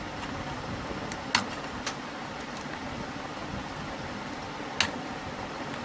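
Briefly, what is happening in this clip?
Side cutters snipping the excess leads of newly soldered rectifier diodes on a CRT television's power-supply board.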